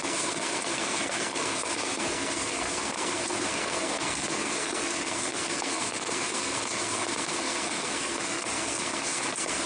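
Thunderstorm rain falling steadily: a constant hiss dotted with many small ticks of individual drops, with no thunder.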